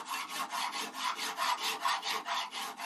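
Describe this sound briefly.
Flat hand file rasping back and forth across a cast brass rifle butt plate clamped in a vise, in rapid, even strokes with a few short pauses: the rough casting is being filed down to remove pits.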